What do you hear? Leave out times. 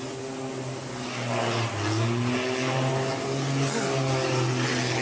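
Aircraft engine droning loudly at a fairly steady pitch, bending slightly up and down as the plane dives.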